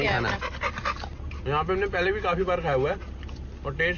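An American Bully dog panting, its way of cooling off, over a steady low hum. A voice speaks for about a second and a half in the middle.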